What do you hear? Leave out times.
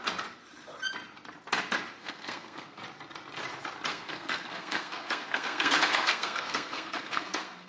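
Hard plastic pull-along toy dog clattering and knocking on a stone floor as it is pulled by its cord.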